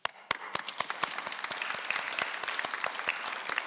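Audience applause: a few separate claps about a quarter of a second in, quickly swelling into steady, dense clapping from the whole room.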